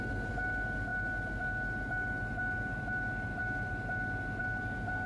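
1997 Ford F-150 engine idling, heard inside the cab, with a steady high-pitched whine over the low rumble.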